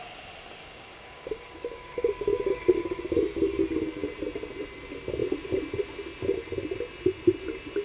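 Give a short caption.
Underwater gurgling and bubbling.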